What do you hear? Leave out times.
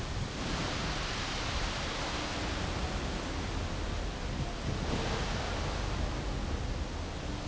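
Wind buffeting the camera's microphone.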